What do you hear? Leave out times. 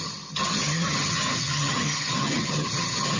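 Electric countertop blender with a glass jar grinding chilies into a paste.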